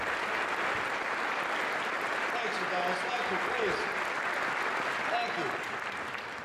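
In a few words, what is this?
applause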